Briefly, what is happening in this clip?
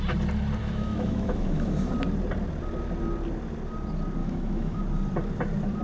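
Telehandler diesel engine running, heard from inside the cab.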